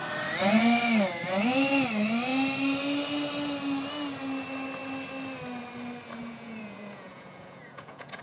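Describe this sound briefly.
Twin 70 mm 12-blade electric ducted fans of a foam RC jet whining as it taxis, the pitch rising and falling with the throttle. The sound fades steadily as the jet moves away.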